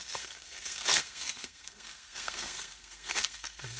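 Plastic bubble wrap being handled and pulled apart, crinkling and rustling in irregular bursts. The loudest bursts come about a second in and again near the end.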